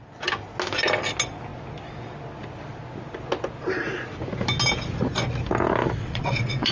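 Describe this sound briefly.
Hammer striking a steel punch held against the shock mount.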